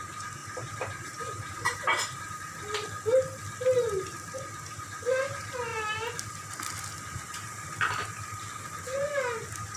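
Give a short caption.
Spinach pakora batter frying in hot oil in a wok: a steady sizzle.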